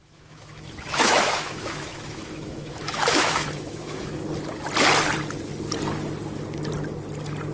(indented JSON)
{
  "title": "Helsinki, Finland - Rowing to Vartiosaari",
  "date": "2012-09-07 14:09:00",
  "description": "Rowing to Vartiosaari. Vartiosaari is an island only accessible by boat. Island has some residents, who live there all year round, summer residents and couple of artist studios.\nRecorded by the 1st mate: Milos Zahradka. Rowing by the captain: Erno-Erik Raitanen. Recorded with Zoom H2 on a nice and warm sunny autumn day.",
  "latitude": "60.18",
  "longitude": "25.07",
  "altitude": "1",
  "timezone": "Europe/Helsinki"
}